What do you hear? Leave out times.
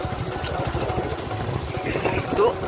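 Motorbike engine running at road speed with wind rushing over the microphone, heard from on board the moving bike.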